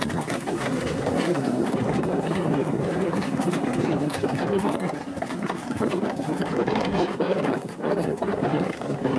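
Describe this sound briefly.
A horse's hooves clip-clopping steadily on a paved road as it pulls an open horse-drawn cart, with the cart's wheels rumbling along underneath.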